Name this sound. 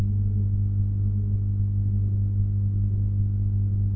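pigeon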